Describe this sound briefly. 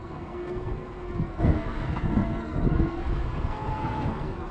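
Electric fishing reel motor whining as it winds line up from depth, its pitch wavering slowly up and down. Boat and wind rumble run underneath.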